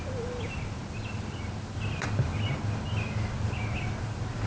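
Birds chirping faintly over a low, steady outdoor hum, with one sharp click about two seconds in.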